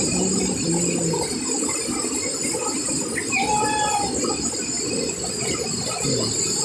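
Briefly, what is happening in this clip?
Stream water rushing steadily down a rock chute, with a swimmer sliding through the white water.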